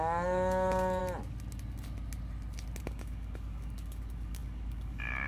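Cattle mooing: one long call that rises in pitch and then holds, ending about one and a half seconds in, and a second call beginning near the end. Faint scattered clicks underneath.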